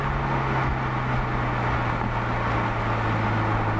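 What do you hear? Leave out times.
BMW F30 320i's 2.0-litre turbocharged four-cylinder pulling steadily in fourth gear at around 3,000 rpm, heard through an Aura aftermarket end muffler as a steady exhaust drone.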